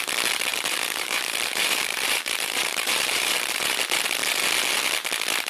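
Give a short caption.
Neon Nights 200-gram consumer firework fountain burning.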